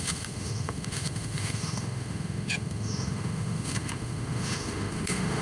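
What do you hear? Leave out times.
Pruning shears snapping shut as roots and shoots are cut: a few sharp clicks spread out.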